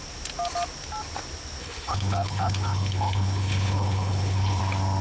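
Flip phone's keypad tones as a number is dialled: a quick run of about ten short two-note beeps with small key clicks, ending about three seconds in. A steady low hum starts abruptly about two seconds in and runs on.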